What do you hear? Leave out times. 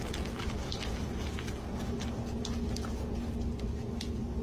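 Powdery dyed blocks being crumbled and rubbed between the hands: soft gritty rustling with scattered small crackles and ticks of breaking crumbs.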